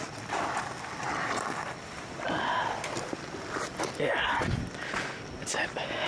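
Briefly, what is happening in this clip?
Footsteps crunching and scuffing on sandy gravel in an uneven rhythm.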